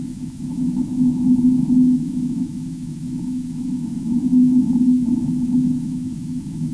(GF) Resonant wind at the train tracks
Lom Geofón attached to unused train tracks at the Haapsalu railway station. Wind makes the metal resonate.
Recorded on a Tascam DR-100MKiii.